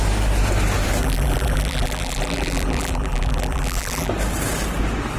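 Steady city street traffic rumble, with a faint short click about three and a half seconds in.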